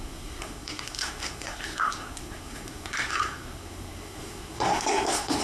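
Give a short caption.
Wooden chopsticks beating eggs in a stainless steel bowl.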